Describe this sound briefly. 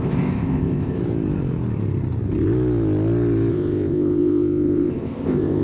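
1996 Honda XR100R's single-cylinder four-stroke engine at race throttle, heard from on the bike, its revs climbing and dropping over and over as the rider accelerates and backs off around the track.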